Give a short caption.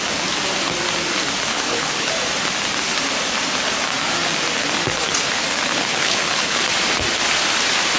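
Steady rain falling, with now and then a single louder drop striking.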